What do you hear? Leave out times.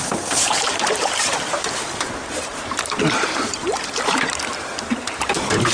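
Water lapping and splashing around a drift boat, with irregular small clicks and knocks, as a hooked trout thrashes at the surface beside the boat.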